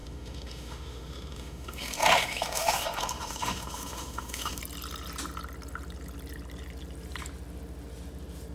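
A pale drink poured from a glass pitcher into a glass of ice: a splash about one and a half seconds in, then liquid running into the glass and tapering off over the next few seconds.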